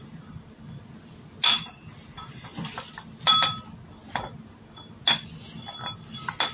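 Sharp metallic clinks and knocks, about five of them spread over several seconds, each with a short bright ring, as a metal tube with a ribbed hose attached is handled and knocked about.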